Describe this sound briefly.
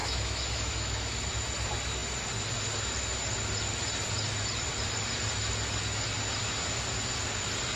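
Passenger train coaches rolling slowly out of a station, heard from inside a coach: a low rumble that grows louder.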